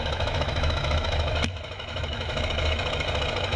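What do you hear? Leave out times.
2006 Yamaha YZ250F's single-cylinder four-stroke engine idling with a steady pulsing beat while the bike stands still.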